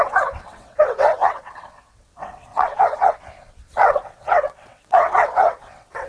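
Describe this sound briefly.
Dog barking over and over.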